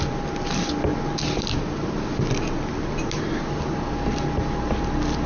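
A spatula spreading sour-cream frosting around the sides of a layered cake: soft scrapes and a few scattered light clicks, some against the glass cake stand, over a faint steady hum.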